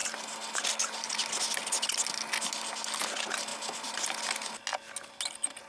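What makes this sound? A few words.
tile saw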